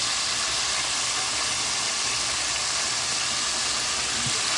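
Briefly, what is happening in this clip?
Breaded chicken pieces deep-frying in a pot of oil, a steady sizzle.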